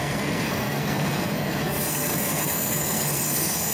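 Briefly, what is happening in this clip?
A train's cars rolling past at steady speed, with continuous wheel-on-rail noise and brief high-pitched wheel squeals.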